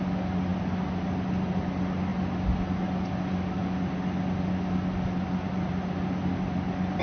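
Steady mechanical hum with a low, even tone, like a fan or appliance running, and a short clatter just before the end.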